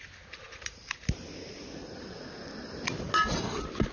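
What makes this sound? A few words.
firecracker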